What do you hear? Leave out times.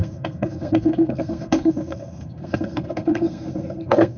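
Small metal clicks and scrapes as a steel bar is worked out of an old cast-iron sewing machine head with pliers.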